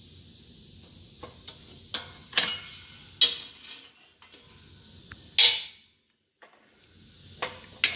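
Steel parts and tools clinking and clanking as they are handled at the press after a control arm bushing has been pressed in: a string of sharp metallic knocks and clicks, the loudest about three and a half and five and a half seconds in.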